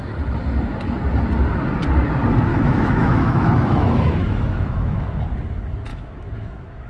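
A vehicle passing close by: a rumbling, hissing noise that swells to a peak about halfway through, then fades away over the next couple of seconds.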